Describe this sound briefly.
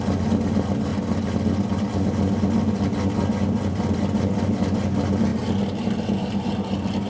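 Pickup truck's engine cold-starting.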